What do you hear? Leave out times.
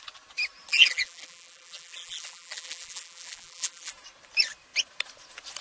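Pencil scratching on paper in short, quick strokes, faint.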